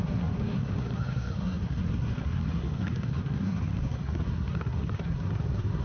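Several ATV engines running at idle close by, a steady low engine sound with no revving.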